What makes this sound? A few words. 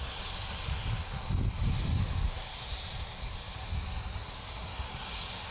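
steam locomotive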